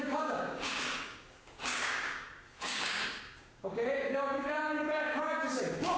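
Three sharp rushing bursts about a second apart, each starting suddenly and fading quickly: a karate uniform snapping, with forceful breath, as strikes are thrown. A man's voice comes before and after them.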